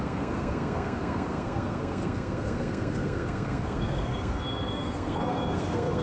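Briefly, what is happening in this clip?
Steady low rumbling noise inside the steel bridge girder, swelling a little a few times.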